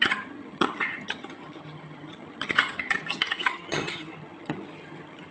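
Stainless steel ladle clinking and scraping against steel vessels as ground masala paste is scooped out of a mixer jar into a pot of tamarind water: a scattering of light metallic clinks, with a quick cluster about three seconds in.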